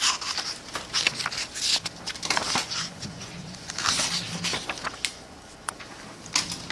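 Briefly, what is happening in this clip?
Paper textbook pages being turned: a run of rustles and crinkles as the pages are leafed through.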